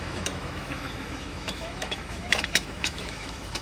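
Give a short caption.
Scattered metallic clicks and light clanks as a Honda EX5 clutch assembly is pushed by hand onto its shaft and its gear meshes with the engine's gears.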